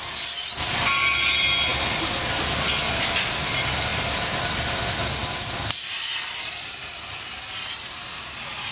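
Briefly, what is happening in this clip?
CNC plasma torch cutting slots in square steel tube.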